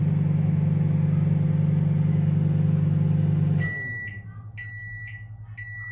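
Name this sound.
microwave oven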